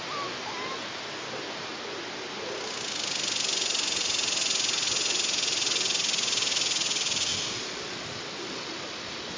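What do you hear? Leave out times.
Small puppy yips and squeaks from a litter of Corgi–Australian Shepherd cross puppies at play.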